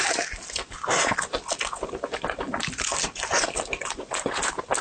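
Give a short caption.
Bites into a crisp-crusted cream puff, the pastry shell crunching and crackling, with chewing in between; irregular clicks and crackles throughout.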